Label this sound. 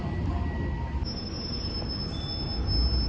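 bus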